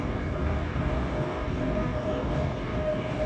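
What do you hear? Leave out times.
Running noise inside a Yokohama Municipal Subway 3000S car with Mitsubishi IGBT-VVVF traction equipment: a steady rumble of wheels on rail, with a motor whine that rises slowly in pitch as the train gathers speed.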